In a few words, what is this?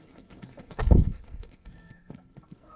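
chicken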